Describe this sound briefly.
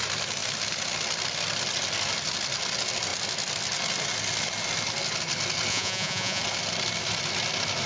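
Drag-racing car engines idling loudly and steadily, with no launch or full-throttle run.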